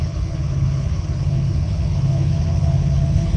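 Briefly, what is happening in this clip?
Approaching diesel locomotive at the head of a freight train: a low engine rumble that grows steadily louder as it nears.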